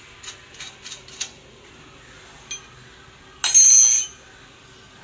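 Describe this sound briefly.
Small metal clicks and taps of a wrench working a bolt on the steel mast of a pallet stacker.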